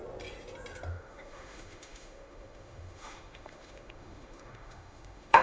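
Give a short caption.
A bare hand mixes cauliflower florets through thick maida-and-cornflour batter in a glass bowl, making soft, wet stirring and squishing.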